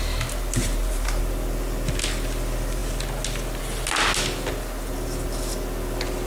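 SKAR SDR 12-inch subwoofer playing a steady low sine-wave test tone in free air, a hum with overtones above it. Faint clicks come and go, and a single sharp knock sounds a little past the middle.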